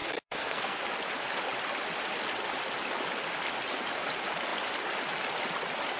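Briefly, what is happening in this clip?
Shallow rocky stream rushing and splashing over stones, a steady, even rush of water.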